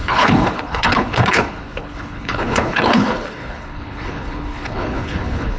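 Rear door of a curtainsider semi-trailer being swung shut and latched: a quick series of metal clanks and knocks over the first three seconds, after which it goes quieter.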